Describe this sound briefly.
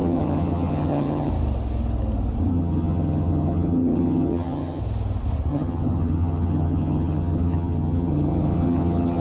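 ATV (quad bike) engine running under load, its pitch rising and falling again and again as the throttle is opened and eased.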